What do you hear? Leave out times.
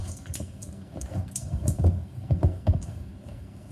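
Wooden spatula stirring chocolate chips into stiff cookie dough in a metal mixing bowl: a run of irregular clicks and knocks.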